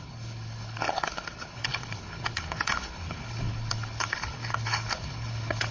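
HO-scale model train running on its layout: a steady low hum with irregular sharp clicks and clacks starting about a second in.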